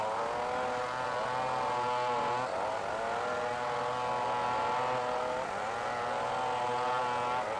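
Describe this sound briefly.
Two Stihl two-stroke chainsaws running at high revs while ripping a large timber lengthwise into boards.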